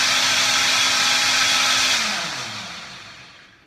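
A high-speed blender runs at full speed, blending a sauce, then is switched off about two seconds in, its motor winding down with a falling pitch and fading out.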